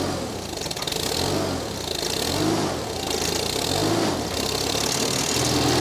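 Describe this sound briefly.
The petrol engine of a Bandit Intimidator 12XPC drum chipper being started.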